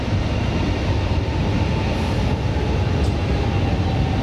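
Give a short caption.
Metro train running, with a continuous rumble and rattle from its wheels on the track.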